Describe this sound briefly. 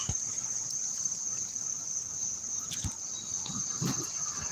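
Crickets chirring in a steady, high, continuous drone.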